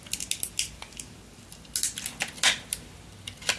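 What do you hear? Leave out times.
Plastic packaging film being torn and crinkled by hand: faint scattered crackles with a few sharper tearing bursts.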